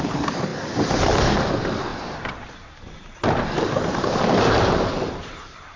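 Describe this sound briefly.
Skateboard wheels rolling across a waterslide bowl, the rumble swelling and fading as the rider carves back and forth, with several sharp clacks from the board.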